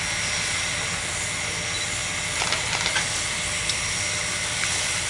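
Steam locomotive Frisco 1630, a 2-10-0, standing with a steady hiss of steam and a faint high ring in it. A few light clicks come about halfway through and near the end.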